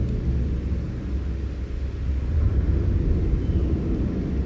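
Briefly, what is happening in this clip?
A stock 'windy forest' ambience recording playing back.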